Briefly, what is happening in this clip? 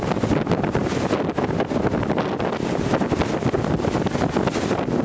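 Wind buffeting the microphone on the deck of a moving cruise boat: a loud, steady rush with constant gusty flutter.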